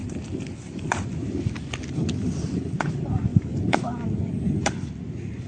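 A landed baam (spiny eel) thrashing on the grass: five sharp slaps, about a second apart and irregular, over a low rustle of grass.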